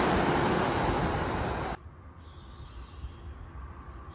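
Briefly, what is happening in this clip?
Tsukuba Express electric train passing at speed: a rising whine.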